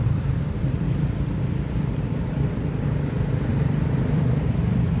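Steady low rumble of an engine running, continuous and unchanging.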